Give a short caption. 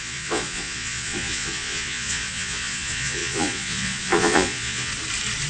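Prawns sizzling in hot oil in a nonstick pan, the sizzle growing a little louder, with scattered light knocks of a wooden utensil as they are turned over.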